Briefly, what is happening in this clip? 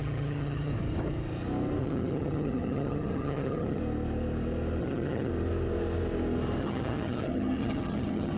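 Can-Am Outlander ATV engine running while under way. Its pitch dips and climbs again several times as the throttle eases off and comes back on.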